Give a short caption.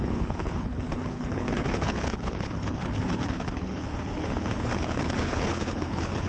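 Modified race car's V8 engine at racing speed in traffic, with wind buffeting the roof-mounted microphone. The revs climb.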